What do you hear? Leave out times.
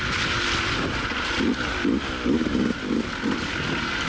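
Dirt bike engine revving up and easing off again and again as it is ridden along a trail, with short knocks and clatter from the ride.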